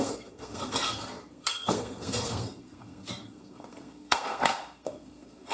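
Cooking spoon knocking and scraping against a saucepan of frying sausage pieces, and cookware being set down on the counter: a string of sharp clatters, the loudest about four and a half seconds in.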